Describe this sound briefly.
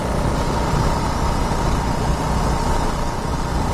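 Single-cylinder motorcycle engine running steadily under way, with a rush of wind and road noise.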